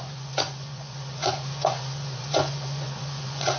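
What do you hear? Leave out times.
Knife chopping vegetables on a cutting board: about nine separate sharp knocks of the blade striking the board, unevenly spaced, over a steady low hum.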